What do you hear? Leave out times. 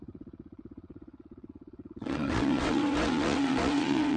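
Dirt bike engine just started and revved hard several times.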